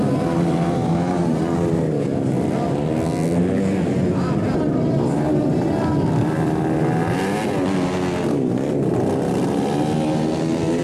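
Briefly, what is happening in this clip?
Several motocross bike engines revving, their pitches rising and falling and overlapping as the riders work the throttle over the muddy course.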